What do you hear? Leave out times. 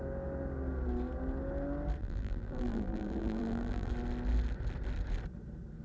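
BMW E36 328i's 2.8-litre straight-six under hard driving.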